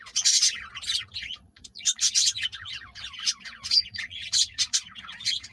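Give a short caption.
Indian ringneck parakeets chattering in rapid, high chirps and squawks during courtship.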